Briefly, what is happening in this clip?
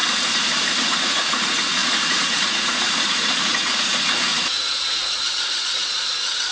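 Electric drill with a paddle mixer running steadily, stirring watered-down paint in a bucket; the motor's whine shifts in pitch a couple of times.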